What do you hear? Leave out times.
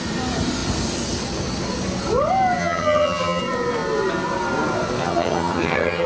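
Haunted-house din: voices and wailing cries that swoop up and down in pitch, over a low steady hum.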